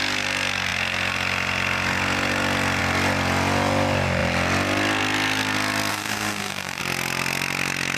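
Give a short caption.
Honda Rubicon 520's single-cylinder engine working hard as the tracked ATV ploughs through deep snow, its pitch rising and falling with the throttle.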